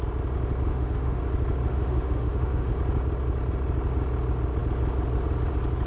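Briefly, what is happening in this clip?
Snowmobile engine idling steadily close by, with a low, even engine note and no revving.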